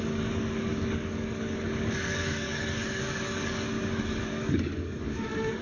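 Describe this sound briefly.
Sawmill log-handling conveyor line running.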